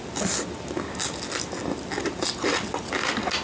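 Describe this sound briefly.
A person biting and chewing grilled wild leek, a bit hard to chew: a run of short, irregular crunches and clicks from the mouth.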